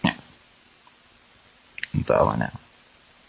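Two short voiced sounds: a brief call that rises and falls in pitch at the start, then a lower, fuller one about two seconds in, each preceded by a faint click.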